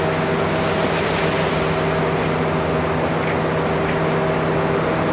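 Diesel shunting locomotive's engine running steadily under load as it hauls a freight train slowly towards the listener: a steady drone with a few held pitches, growing slightly louder as it approaches.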